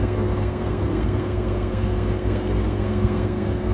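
A steady low hum with a constant tone and an even hiss over it, unchanging throughout.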